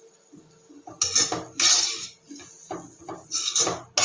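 A steel spoon scrapes and knocks against a black wok while cooked vermicelli and vegetables are tossed and mixed. It comes in short, separate scrapes: two about one and a half seconds in, a few soft knocks after them, and two more about three and a half seconds in.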